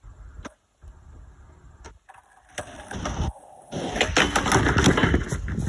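Skateboard wheels rolling with a low rumble, then clattering onto a wooden pallet deck, with a run of sharp knocks of the board on the planks as the rider steps off.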